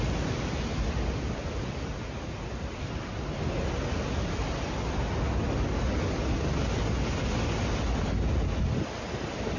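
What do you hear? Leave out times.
Hurricane-force wind and wind-driven rain battering glass-paned doors and windows, heard from inside the building as a dense low rushing that swells and eases in gusts.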